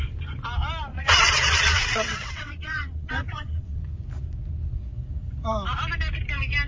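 Steady low rumble of a car's cabin while driving, with people's voices over it. About a second in, a loud burst of noise lasts about a second.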